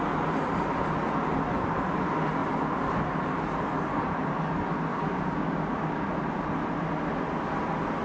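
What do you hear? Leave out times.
Road traffic: a steady, unchanging noise of engines and tyres from cars driving along a road, with no revving or distinct events.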